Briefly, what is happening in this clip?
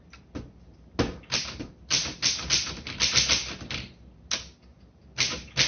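A 1930 Corona Sterling manual portable typewriter being typed on.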